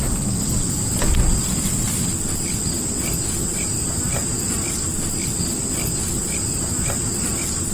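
Steady high-pitched insect chorus in the open air, with a short chirp repeating about twice a second. There is a single soft low thump a little under one and a half seconds in.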